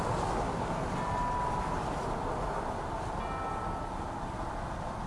Pleasanton Hwy, Bear Lake, MI USA - Refueling, Video Reverb & Snowmobile Roaring
From pump 1, on the north side of the gas station, a video loop reverberates across the property as it issues forth from the other pumps' monitors. All is drowned out by the arrival and departure of snowmobiles. Boisterous young men can be heard. Other vehicles come, refuel and go. A late Saturday night at Saddle Up Gas & Grocery, on the east side of Bear Lake. Stereo mic (Audio-Technica, AT-822), recorded via Sony MD (MZ-NF810, pre-amp) and Tascam DR-60DmkII.